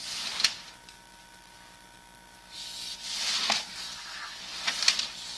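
Sewer camera push cable being fed by hand along the pipe: rubbing, scraping swells every second or two, with a sharp click at the end of some strokes. A steady electrical hum sits underneath.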